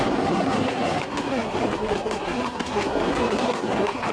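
Inside a carriage of a narrow-gauge passenger train on the move: a steady running rumble with many short, irregular knocks and rattles from the wheels on the track and the shaking car.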